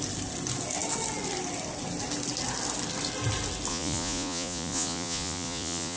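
Batter-coated paneer cubes deep-frying in hot oil: a steady sizzle with constant fine crackling.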